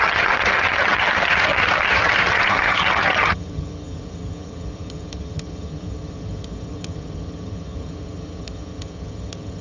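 Audience applauding, cut off suddenly about three and a half seconds in. A steady electrical mains hum follows, from a blank stretch of VHS tape.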